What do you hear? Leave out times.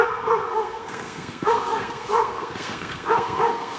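Hunting laika barking repeatedly at a black grouse perched in a tree.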